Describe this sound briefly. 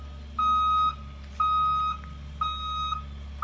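Reversing alarm of a Blue Bird school bus backing up.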